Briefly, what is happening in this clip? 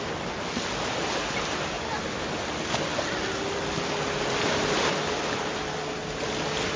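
Sea surf on a beach.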